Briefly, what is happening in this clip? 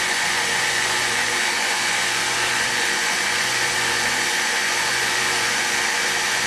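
Metal lathe taking a turning pass on a steel shaft with a carbide insert, heard sped up fourfold: a steady, high machine whine with cutting hiss.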